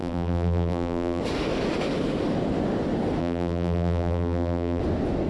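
Wind buffeting the microphone over the steady rush of surf. About a second in comes a brief hiss of a long-handled sand scoop digging into the beach sand.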